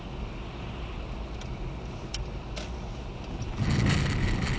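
Steady engine and road rumble of a car, heard from inside the cabin through a dashcam, with a few light clicks; it grows louder about four seconds in.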